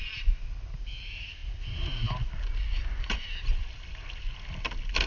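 Clunks, knocks and clicks of a bow-mount electric trolling motor being lifted out of the water and stowed on its mount. A steady low rumble of wind on the microphone runs underneath.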